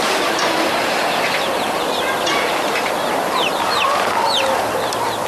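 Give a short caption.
Songbirds chirping and singing in the trees: many short, high chirps that fall in pitch, from several birds, over a faint steady hiss.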